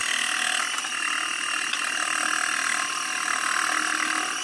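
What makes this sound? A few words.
milling machine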